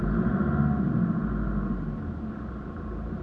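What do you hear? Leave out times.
Off-road 4x4's engine heard from inside the cab as the vehicle drives slowly forward over a rough, muddy track.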